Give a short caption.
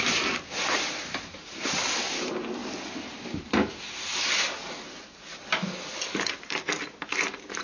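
Lumberjack BS228 bench-top band saw being tipped over onto its back on a workbench.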